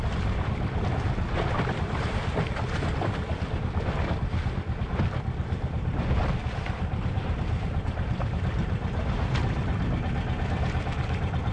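Engine of a small motorized outrigger fishing boat running steadily with a fast, even low pulse, with wind on the microphone and the wash of choppy sea around the hull.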